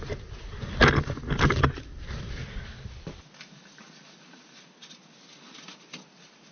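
Low rumbling handling noise with knocks and rustles, cutting off suddenly about three seconds in, after which only faint scattered clicks remain.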